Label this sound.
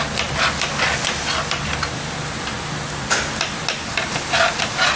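spatula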